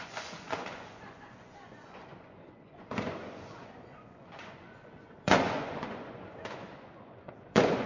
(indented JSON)
{
  "title": "Soldiner Str, Berlin, Germany - New Year's Eve fireworks",
  "date": "2013-01-01 00:15:00",
  "description": "Various fireworks exploding up close and in the distance. Recording is made from a balcony so there is some very quiet voices in the the background.",
  "latitude": "52.56",
  "longitude": "13.38",
  "altitude": "46",
  "timezone": "Europe/Berlin"
}